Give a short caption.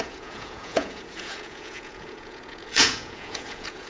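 Click-type torque wrench tightening a brake line banjo bolt on a motorcycle master cylinder: a few faint ticks.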